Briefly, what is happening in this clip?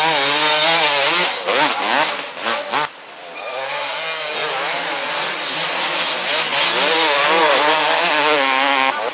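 Two-stroke motocross bikes racing past one after another, their engines revving hard and falling away in quick surges with throttle and gear changes, several loud passes in a row.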